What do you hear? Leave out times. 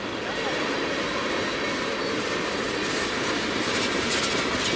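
Freight cars of a long freight train rolling past close by: tank cars, boxcars and autoracks. There is a steady rumble of steel wheels on rail, with repeated clicks as the wheels cross rail joints and a thin wheel squeal at times.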